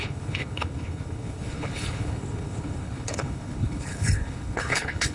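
A scattering of light clicks and clinks as a plastic bottle and hand tools are handled, with a quick run of sharp clicks in the last second or so.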